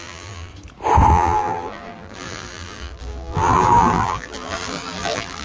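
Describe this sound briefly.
A man breathing hard from cold shock while sitting in ice water.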